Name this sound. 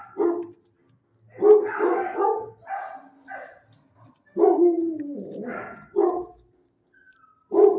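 dog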